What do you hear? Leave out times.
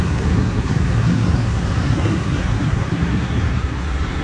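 Steady city traffic rumble.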